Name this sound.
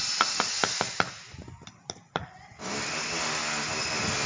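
power tool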